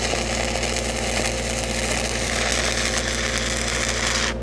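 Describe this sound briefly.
Stick welding arc crackling steadily as a downhill cap pass is run on pipe, slowly and with the welding machine turned down.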